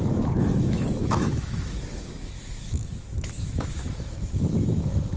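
BMX bike tyres rolling on a concrete skatepark bowl: a low rumble that swells twice as the rider carves the transitions, with a few sharp clicks and knocks from the bike.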